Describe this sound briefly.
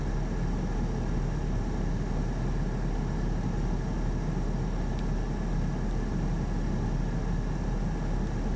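Freight train's loaded centerbeam lumber cars rolling steadily past a grade crossing, a continuous low rumble heard from inside a car's cabin.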